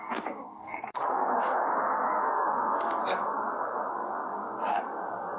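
Steady noise of road traffic going by, starting abruptly about half a second in and slowly easing, with a few sharp clicks of the handheld phone being handled.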